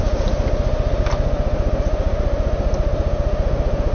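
Steady low background hum in a small room, with a keyboard keystroke right at the start and a couple of faint clicks later.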